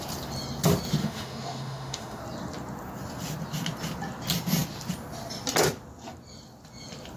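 Knife work on a plastic cutting board while filleting a fish: two sharp knocks, about half a second in and again near five and a half seconds in, with quiet slicing between them.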